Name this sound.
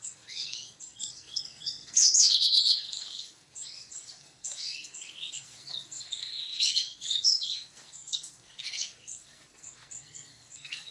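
finch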